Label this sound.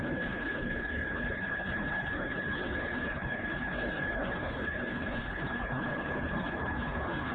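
tone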